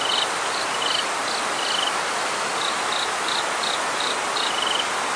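Crickets chirping faintly: short, evenly spaced chirps about two or three a second, with a second, lower trilled chirp coming in now and then, over a steady soft hiss.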